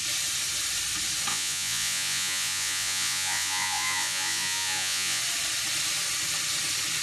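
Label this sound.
rooster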